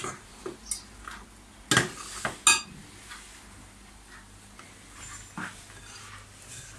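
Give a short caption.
Scattered clinks and knocks of kitchen utensils and cookware, about a dozen separate taps, over a faint steady low hum.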